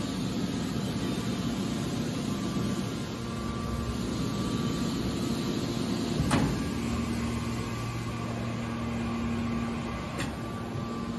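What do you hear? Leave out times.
Hydraulic scrap-metal baler running: a steady mechanical hum from its hydraulic pump and motor.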